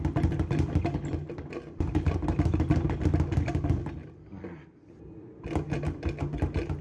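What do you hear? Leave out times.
Speed bag being punched in a fast, steady drumming rhythm, the leather bag rattling against its wooden rebound platform.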